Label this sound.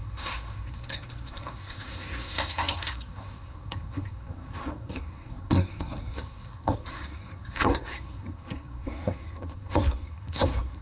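food sizzling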